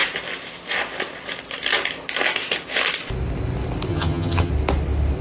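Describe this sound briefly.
A kitten pawing and scratching at a large sheet of paper, which rustles and crinkles in short scratchy bursts.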